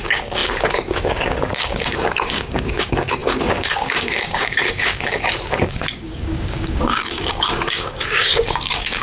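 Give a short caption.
Close-miked chewing and crunching as a person eats a spicy-sauced, crumb-fried cutlet on a skewer, crisp bites and chews coming one after another.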